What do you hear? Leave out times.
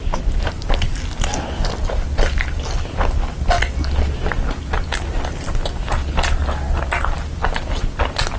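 Close-miked eating: a person biting and chewing saucy chicken and flatbread, a dense run of small wet clicks and crunches, over a steady low hum.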